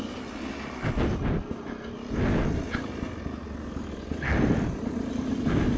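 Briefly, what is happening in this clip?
Two-stroke enduro dirt bike engine running under riding load on a rough trail, its note rising and falling with the throttle, with knocks and rattles from the bike over bumps.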